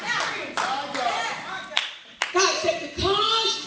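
Hand clapping in quick, irregular strokes through the first half, with raised voices calling out over it; in the second half a loud voice carries on in long exclamations.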